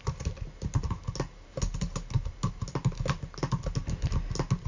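Typing on a computer keyboard: a quick, uneven run of keystrokes with a brief pause about one and a half seconds in.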